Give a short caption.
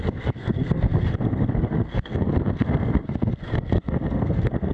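Strong wind rumbling on the microphone of a small sailboat running downwind, surging and dipping in gusts, with water rushing and splashing along the hull.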